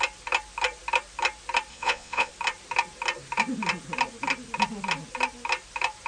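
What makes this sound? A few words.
timer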